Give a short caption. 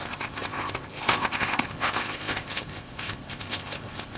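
Scissors snipping through the top of a plastic potting-mix bag, the plastic faintly crinkling and crackling as it is cut and handled.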